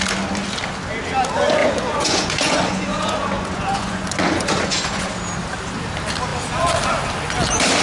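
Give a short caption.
Inline roller hockey in play: irregular sharp clacks and knocks of sticks and puck against the rink floor and boards, with skate wheels rolling on the surface. Voices call out in the background.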